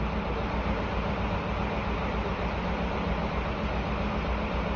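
Heavy diesel engine of an asphalt patching truck idling with a steady low hum.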